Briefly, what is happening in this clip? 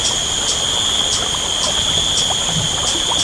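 Rainforest insect chorus.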